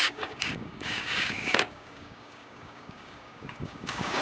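A camera is handled and set down on a concrete pool ledge, with knocks and scraping in the first two seconds. About four seconds in, a person jumps feet-first into a swimming pool, and the splash begins.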